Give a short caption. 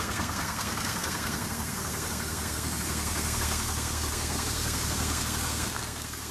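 Engine-driven paddy thresher running.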